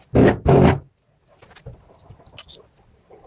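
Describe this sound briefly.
Scraping on a ceramic tile face while tiles are being set.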